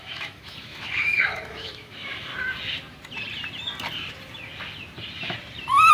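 High-pitched animal calls: a scatter of short chirps and squeaks, then one loud call that rises and falls in pitch about six seconds in.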